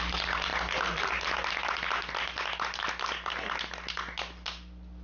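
Audience applauding with many hands clapping. The applause thins out and stops about four and a half seconds in.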